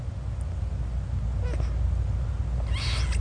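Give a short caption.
Couple kissing: scattered wet smacking and clicking lip sounds.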